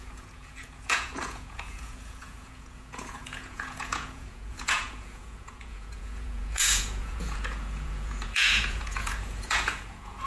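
Sharp plastic clacks and knocks from a toy excavator truck being handled and set down on a tile floor, about five separate hits, the two loudest in the second half.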